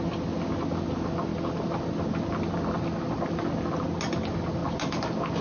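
A pot of ground food boiling on the stove: a faint, steady pattering of small bubbles. Two sharper clicks come about four and five seconds in.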